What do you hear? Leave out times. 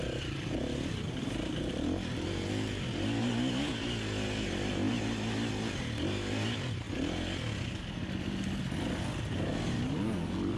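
KTM EXC-F 250 four-stroke single-cylinder dirt bike engine heard up close on board, revving up and down under changing throttle over rough ground.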